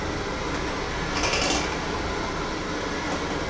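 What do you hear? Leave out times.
Electric hand mixer running steadily in a bowl, with a few brief louder clatters of the beaters against the bowl.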